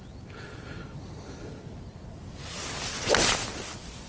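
A golf five iron swung at the ball: a short swish of the swing, then one sharp crack of the clubface striking the ball a little over three seconds in.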